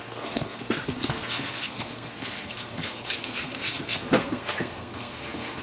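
Pug puppies playing in and around a fabric dog bed: short, scattered dog sounds among rustling and scuffling, with the loudest about four and a half seconds in.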